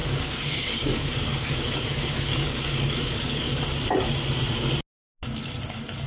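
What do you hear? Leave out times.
Chicken pieces sizzling as they fry in oil in an aluminium pot, with a spatula stirring and scraping against the pot.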